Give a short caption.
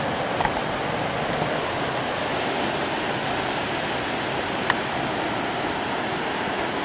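Steady rushing of a flood-swollen river's fast, muddy current, with a few sharp clicks scattered through.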